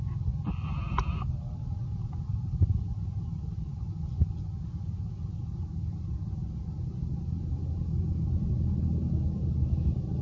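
Steady low rumble, with a brief high-pitched call about a second in and a few soft knocks.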